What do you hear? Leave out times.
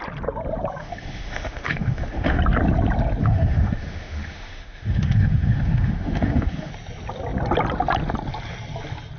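Scuba diver breathing through a regulator underwater.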